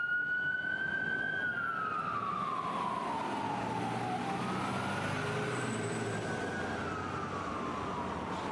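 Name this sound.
fire engine siren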